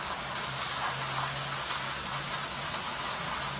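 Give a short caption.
Torrential downpour: a steady, loud hiss of heavy rain falling and splashing on a roof, with a low rumble underneath.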